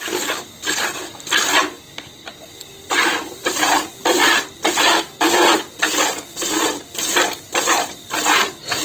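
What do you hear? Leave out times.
Milk squirting from a cow's teats into a plastic bucket as the cow is milked by hand.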